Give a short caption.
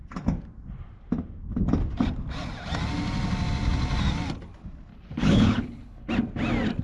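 Makita cordless drill driving roofing screws through a steel roof sheet.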